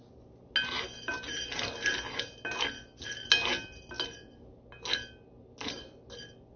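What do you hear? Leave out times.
Wooden spatula stirring and scraping coffee beans around a small cast iron skillet during roasting.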